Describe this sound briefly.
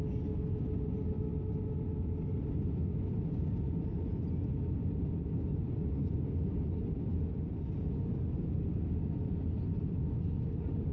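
Airbus A319 cabin noise from a window seat over the wing on descent: a steady low rumble of airflow and engines with faint steady hums.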